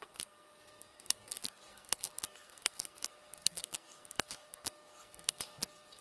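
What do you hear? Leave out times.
Hand crimping tool clicking as Anderson Powerpole contacts are crimped onto short pieces of copper wire, with light metallic clinks of the small contacts being handled and set down.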